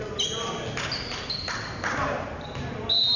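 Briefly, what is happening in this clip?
Echoing gymnasium sounds between volleyball rallies: players shouting calls, short high squeaks of sneakers on the hardwood court, and a ball bouncing on the floor.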